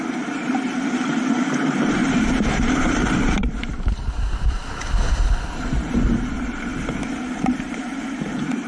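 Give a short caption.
Rushing whitewater rapids heard close up from a kayak through an action camera's waterproof housing, a steady loud hiss and roar with low rumbling buffets as water and spray hit the camera.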